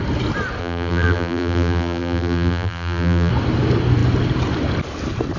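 Wind buffeting the microphone over the steady low hum of a boat engine on the water. A quick run of short, high, repeated chirps ends about a second in.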